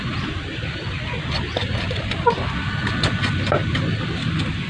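A few light knocks and clicks as a bamboo shoot is peeled by hand with a bolo knife, the sharpest knock about two-thirds of the way in. A brief faint animal call is heard near the middle.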